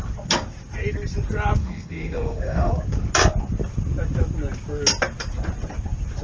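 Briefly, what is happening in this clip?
Sharp knocks and clicks of a landing net and its handle being handled against an aluminium boat's rail while a fish is unhooked, about four loud strikes with lighter clatter between, over a low rumble.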